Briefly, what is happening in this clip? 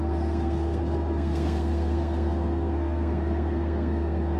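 Bobcat E26 mini excavator's diesel engine running at a steady working speed, heard from the operator's seat.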